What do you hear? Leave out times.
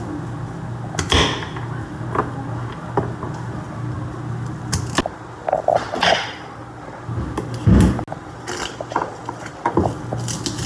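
Kitchen knife chopping baby carrots and lettuce on a wooden cutting board: irregular sharp knocks of the blade striking the board, about a dozen spread through, over a low steady hum.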